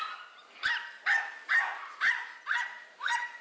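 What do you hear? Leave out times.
Small dogs yapping almost without a break.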